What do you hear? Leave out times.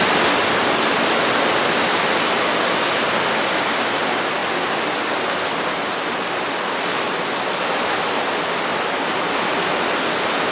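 Ocean surf washing in over a rocky shore during a south swell.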